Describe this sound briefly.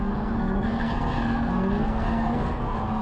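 Drift cars sliding with their engines revving hard, the pitch rising and falling as the throttle is worked, over sustained tyre squeal.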